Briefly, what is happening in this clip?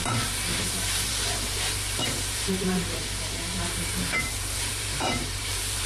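Sliced onions, green chilies, ginger and garlic sizzling in hot coconut oil in a pan while a metal spoon stirs them, with a steady frying hiss and a few sharp clinks of the spoon against the pan.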